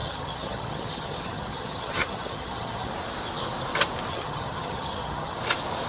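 Steel shovel blade scraping and digging into loose soil, four short strokes about two seconds apart, as dirt is shoveled back into a small hole.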